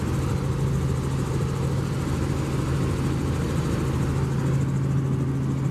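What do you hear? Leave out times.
Helicopter in flight heard from inside the cabin.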